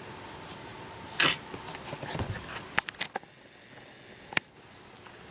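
A black kitten's mouth and breathing sounds as it tries to clear something from its mouth: one loud, short breathy burst about a second in, then softer rustling bursts and a few sharp clicks of the mouth.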